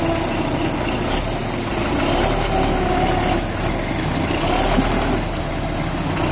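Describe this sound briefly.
Tractor diesel engine running steadily as its front loader works into a pile of corn crop.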